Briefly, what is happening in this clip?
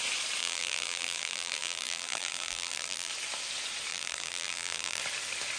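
Two whole redtail surfperch shallow-frying in oil in a wok: a steady sizzle, with a few faint pops of spattering oil.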